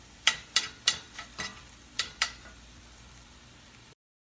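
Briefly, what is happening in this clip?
A utensil clinking against a bowl as pancake batter is stirred.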